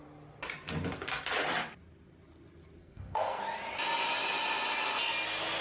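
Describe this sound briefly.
A couple of short noises early on.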